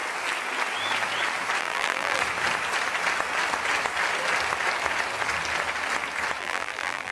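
Theatre audience applauding, a steady dense clapping of many hands.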